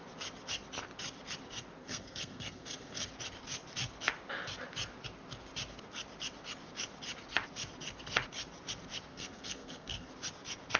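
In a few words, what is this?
vegetable peeler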